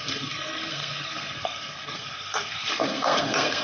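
Chicken stew base of chicken, onion and tomato sizzling faintly in a pot, with a few sharp knocks as potato chunks are pushed in from a plate with a wooden spatula and stirred, the knocks bunched near the end.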